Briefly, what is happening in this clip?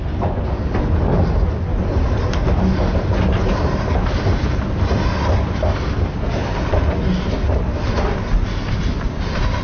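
A runner's footsteps, a steady rhythm of thuds, heard through a head-mounted camera that jolts with each stride.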